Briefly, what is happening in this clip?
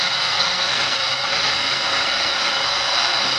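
Homemade belt-driven wood lathe running at speed, a steady high whine with many tones, while a chisel cuts into the spinning wooden baluster blank.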